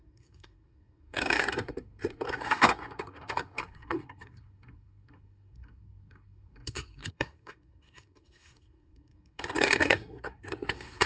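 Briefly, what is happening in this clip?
Order-packing handling.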